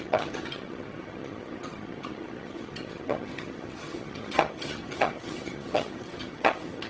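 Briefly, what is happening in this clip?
Onion being sliced on a mandoline held in a pronged hand guard.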